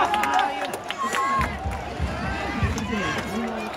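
Football supporters in the stands cheering and chanting, many voices overlapping, shouted hoarse.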